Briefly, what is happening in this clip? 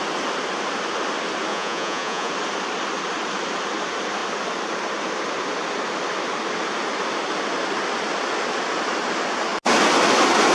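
Steady rushing of a mountain creek's waterfall.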